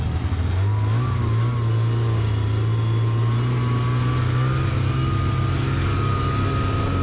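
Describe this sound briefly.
Taiga Varyag 550 snowmobile's two-stroke engine running under way, its pitch rising and falling with the throttle.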